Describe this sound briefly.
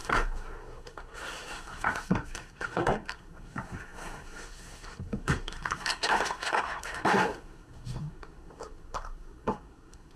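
Shrink wrap being torn and crinkled off a box of trading cards, with scattered clicks and knocks of hard plastic card cases being handled.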